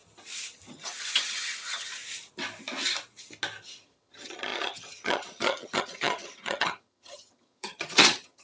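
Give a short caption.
Paper pattern pieces being handled, folded and slid across a wooden table: bursts of rustling and crinkling.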